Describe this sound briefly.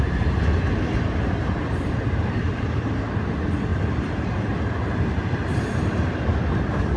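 Intermodal freight train cars, trailers on flatcars and containers, rolling past close by.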